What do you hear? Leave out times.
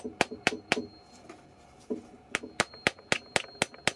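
Small hammer tapping a pin punch to drive a 1/16-inch brass pin through a wooden whirligig arm and its steel shaft.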